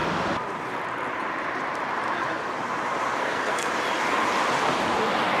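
Street ambience: a steady wash of distant traffic noise, its low rumble dropping away about half a second in. A brief click about three and a half seconds in.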